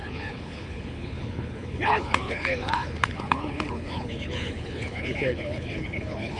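Voices of players and spectators calling out and chattering across an outdoor cricket ground as a wicket falls, with a few sharp clicks about two seconds in.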